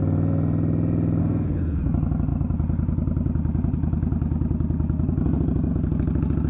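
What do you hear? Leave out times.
2019 Indian Scout Bobber's V-twin engine running through a Vance & Hines slash-cut exhaust while riding at low speed.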